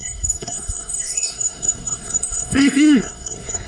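A pause in a woman's unaccompanied singing, with a faint low rumble of outdoor air and a few faint chirps. Near the end comes one short voiced throat sound from the singer, rising and falling in pitch, the loudest thing in the pause.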